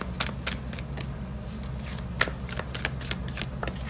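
A tarot deck being shuffled in the hands: a steady run of quick, irregular card clicks and flicks.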